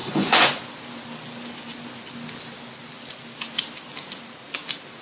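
A hand handling paper on a wall: one louder paper rustle about half a second in, then faint light taps and clicks as a magazine cut-out is pressed onto the sheet.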